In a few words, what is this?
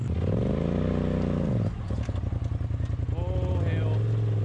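UTV engine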